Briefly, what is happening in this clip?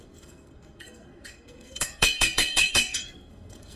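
Metal clinking on a steel square-tube frame.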